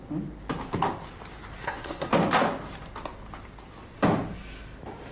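Books being pulled out and shoved about on a bookshelf: a handful of irregular knocks and thumps, the loudest about four seconds in.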